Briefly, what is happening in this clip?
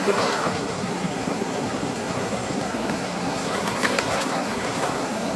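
Water swishing and sloshing as a person wades waist-deep through a stream.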